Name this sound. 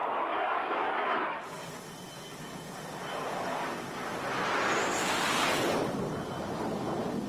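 jet aircraft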